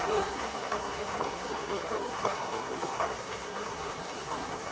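Samosa rolls deep-frying in moderately hot oil: a steady gentle sizzle with faint scattered pops from the bubbles.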